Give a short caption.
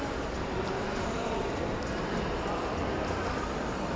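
Steady background noise of a large indoor mall concourse: a continuous low rumble and hiss with no distinct events.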